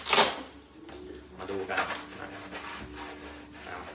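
Hands rubbing and scraping against a styrofoam box: two short loud scrapes right at the start.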